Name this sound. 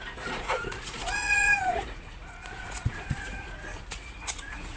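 cat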